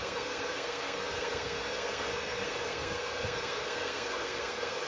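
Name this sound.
milling machine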